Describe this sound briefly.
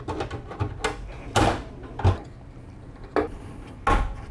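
Irregular sharp clicks and knocks, about ten of them, as an Amiga 4000 motherboard and its parts are handled and fitted into the computer's metal chassis.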